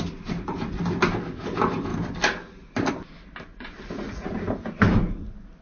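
Hand-work on the plastic top deck of a Fisher & Paykel SmartDrive washing machine as its retaining screws are taken out: rubbing and scraping broken by several sharp clicks and knocks, the loudest about five seconds in.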